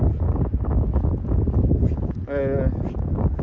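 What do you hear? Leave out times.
Strong wind buffeting the microphone, a dense low rumble that swells and drops.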